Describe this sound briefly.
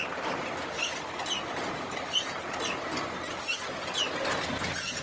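John Deere 24T PTO-driven square baler running, its chains, sprockets and plunger clattering with many rapid clicks and squeaks.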